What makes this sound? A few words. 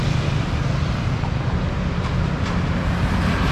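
traffic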